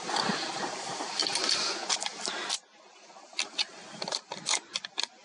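Irregular sharp clicks and ticks, a dozen or so, over a faint rustling background that drops away abruptly about halfway through.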